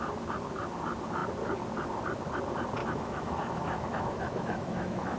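English bulldog panting rapidly, about four breaths a second, over a steady low hum.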